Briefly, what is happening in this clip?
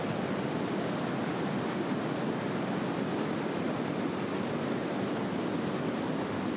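Water of a spring-fed stream rushing steadily, a constant even hiss with no letup.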